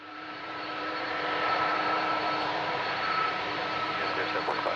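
Airbus A330's twin jet engines running at low thrust as it taxis, a steady whine of several held tones over a rushing noise, fading in from silence over the first second or so.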